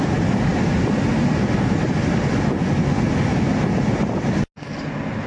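Steady road and engine rumble of a moving Toyota car, heard inside the cabin. The sound cuts out for a split second about four and a half seconds in, then carries on.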